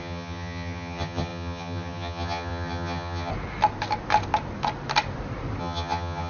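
Knife blade clicking and scraping against the bone inside a sawn-open deer skull as the brain is scooped out of the brain cavity: irregular sharp clicks, few at first and coming much more often from about three seconds in, over a faint low rumble.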